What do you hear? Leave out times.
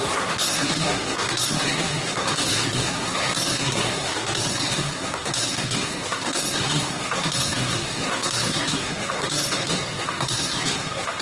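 Auger-filling sachet packaging machine running: a quick, even mechanical clacking over a steady motor hum.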